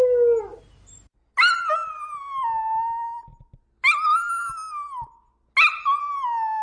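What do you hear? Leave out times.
A dog howling.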